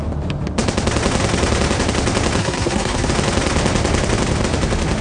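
Sustained rapid automatic gunfire from several assault rifles firing together, starting just under a second in.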